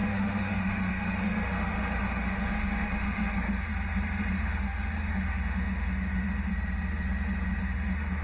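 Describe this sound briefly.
Sportbike engine running hard at speed on a racetrack straight, with heavy wind rush on the onboard camera microphone.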